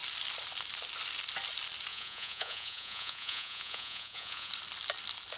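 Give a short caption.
Green chillies and sliced onions frying in hot oil in a non-stick wok over a wood fire, with a steady sizzle and the clicks and scrapes of a wooden spatula stirring against the pan.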